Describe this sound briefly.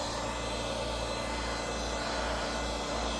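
Small handheld vacuum cleaner running steadily while it vacuums around a coffee grinder's base.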